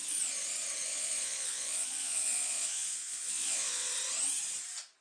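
Mafell A10m 10.8 V cordless drill boring a 10 mm hole in a spruce beam. The motor whine dips and recovers in pitch under load, then stops suddenly about five seconds in.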